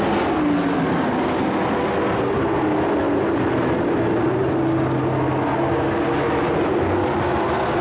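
Several dirt-track race trucks' engines running together at racing speed, their pitch sliding down and up as they pass.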